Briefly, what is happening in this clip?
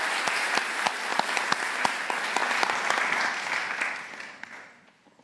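Audience applauding.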